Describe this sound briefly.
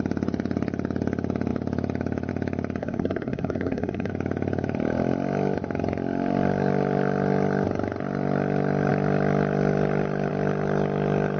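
Engine of a Pengor Penguin amphibious ATV running steadily as it drives down a ramp into a lake and motors out on the water.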